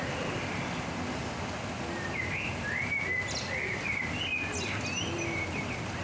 This is the sound of the wood pigeons and the blackbirds singing their hearts out in the rain. Not sure why, but Blackbirds in particular seem to really love the rain.